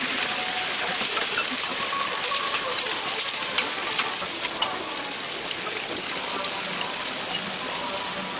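Dosas sizzling on a large flat griddle (tawa): a steady frying hiss, with a few sharp clicks around the middle.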